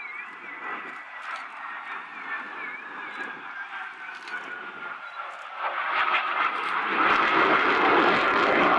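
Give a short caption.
Su-27UB jet fighter's twin AL-31F turbofan engines in a flying display.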